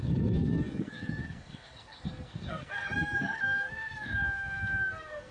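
A rooster crowing once: a long call from about three seconds in, held and then falling off at its end. A louder low rumble of noise fills the first second, with smaller low bursts after it.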